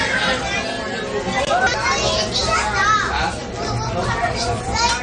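Children's voices and chatter from a crowd of passengers in a train car, over a steady low rumble.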